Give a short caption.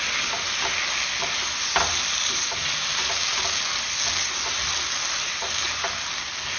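Tomato and scrambled egg frying in a nonstick pan.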